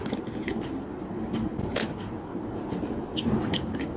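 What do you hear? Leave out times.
Two eggs being cracked into a plastic bowl: a series of sharp clicks and crunches of breaking eggshell.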